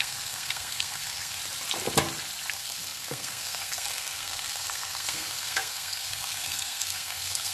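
Cuchia (mud eel) pieces, tomatoes and turmeric frying in mustard oil in a steel kadai: a steady sizzle with fine crackles, and a sharp click about two seconds in.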